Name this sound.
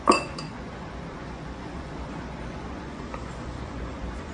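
kitchen utensil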